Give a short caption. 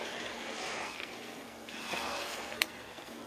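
Dry grass, stems and brush rustling and crackling as someone walks down through them, swelling and fading with each stride, with a few sharp twig snaps. A faint steady hum sits underneath.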